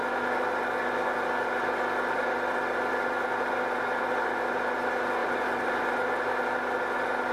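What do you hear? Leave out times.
Zanussi ZWF 1621 W front-loading washing machine spinning at high speed, a loud steady drone with several whining tones from its badly worn drum bearings.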